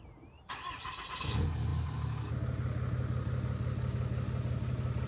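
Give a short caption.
A pickup door shuts with a thump.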